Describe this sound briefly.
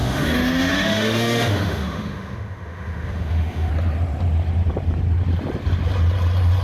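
Show cars and muscle cars driving past one after another, engines running.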